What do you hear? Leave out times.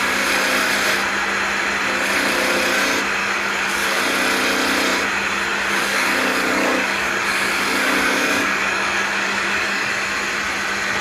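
Wood lathe running with a steady hum while a spindle gouge cuts the spinning green magnolia blank.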